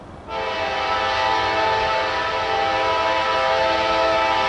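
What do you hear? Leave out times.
Locomotive air horn, a Nathan K5LA five-chime on CSX GE AC44CW 173, sounding one long steady chord blast for a grade crossing.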